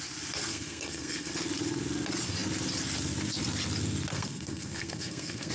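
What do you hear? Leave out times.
Shrimp paste (bagoong alamang) sizzling in a wok while a metal spatula stirs and scrapes it. The spatula knocks and clinks sharply against the pan many times.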